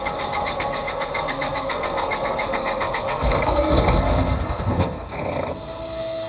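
A hot aircraft piston engine being turned over by its starter, a fast even chugging of about ten beats a second. About three seconds in it fires with a louder rumble for a second or so, and the cranking stops near the end, leaving a steady hum.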